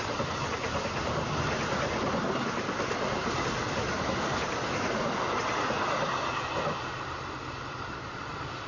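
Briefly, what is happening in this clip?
CC 201 diesel-electric locomotive approaching with its engine running and growing louder.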